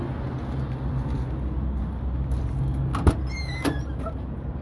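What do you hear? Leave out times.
Cat 3406 inline-six diesel of a Kenworth T800 idling steadily.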